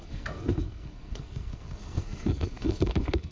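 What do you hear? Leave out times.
Commencal Meta Power SX electric mountain bike descending a dirt trail at speed: a steady low rumble from the tyres and frame over the ground, with many sharp clattering knocks as the bike hits bumps.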